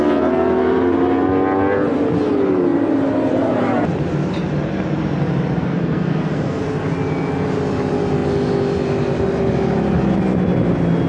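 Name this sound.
motorcycle engine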